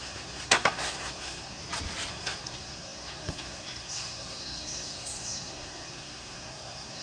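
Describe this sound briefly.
Scattered light clicks and taps of food and kitchen items being handled on a counter, over a steady high-pitched hum of outdoor ambience.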